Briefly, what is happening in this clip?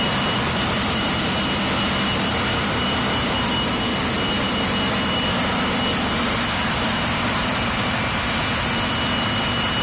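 Loud, steady hum of a container ship's engine room: running diesel generator sets and other machinery, with a thin, steady whine on top.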